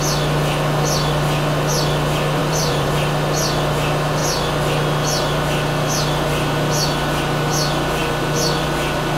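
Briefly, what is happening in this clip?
HTS DC induction heating machine running, its electric drive motor spinning the aluminum billet in the superconducting magnet's field.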